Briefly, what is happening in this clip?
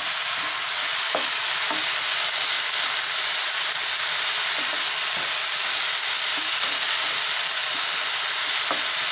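Chopped onions and tomatoes sizzling in a non-stick frying pan, with a spatula knocking and scraping against the pan as they are stirred.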